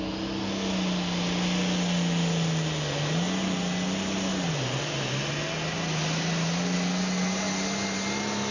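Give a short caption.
Farmall 1206 Pro Farm pulling tractor's turbocharged diesel at full throttle pulling the sled.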